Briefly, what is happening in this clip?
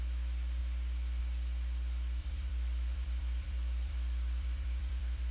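Steady low electrical hum with a few fainter higher tones over a light hiss, unchanging throughout; no distinct prying or tool sounds stand out.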